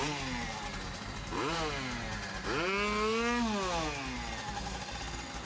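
Small two-stroke moped engine idling and being blipped on the throttle: a quick rev at the start, another about one and a half seconds in, then a longer rev about three seconds in that holds for about a second before falling back to idle. Its exhaust has just been patched where it had a hole.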